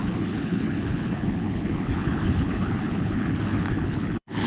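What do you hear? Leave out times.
Crawler rice combine harvester running while cutting and threshing rice: a steady engine and machinery drone.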